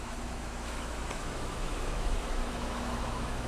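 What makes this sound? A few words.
ambient noise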